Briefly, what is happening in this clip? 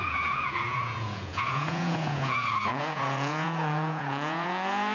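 Rally cars at full throttle, engines revving up and dropping back with each gear change.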